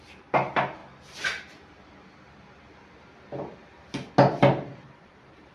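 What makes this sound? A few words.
scraping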